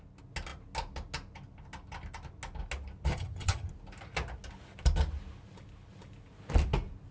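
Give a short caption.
A door or wooden panel being handled: a run of sharp clicks and knocks, with four heavy dull thumps.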